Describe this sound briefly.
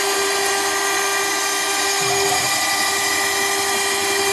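CNC router spindle spinning a 6 mm two-flute wood end mill at 24,000 rpm, cutting a pocket in beech: a steady high whine with overtones over the noise of the cut.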